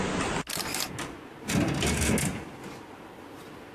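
Steady room noise that cuts off abruptly about half a second in, followed by a few sharp clicks and a duller knock as books are shifted along a bookshelf.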